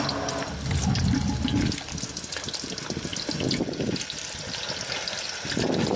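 Hot oil sizzling and crackling in an aluminium handi pot as halved onions are dropped in to fry, with dense spitting ticks throughout and a few duller low swells from the onions going in.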